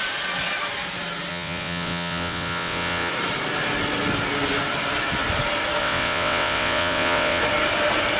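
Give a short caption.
Triumph 900 Premium (Altai-3 Prof 900) band sawmill, with a 15 kW electric drive, sawing through a log as the saw head travels along it: a steady hum with a few held pitches over the noise of the blade in the wood.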